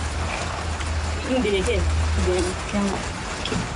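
Brief, indistinct voices over a steady background hum and hiss, with a few light clicks from metal and plastic dishes being handled.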